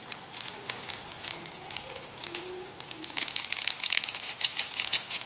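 A seasoning sachet crinkling and crackling as it is tipped and shaken out over instant noodles in a pan. There are a few scattered ticks at first, then a dense run of crackling from about three seconds in.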